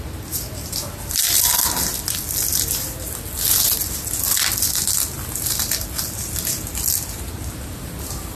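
Crisp, flaky baked puff pastry crackling and flaking as hands break a puff pastry pizza apart. Several short crackles, the loudest about one and a half seconds in, then smaller ones around four, four and a half and seven seconds in.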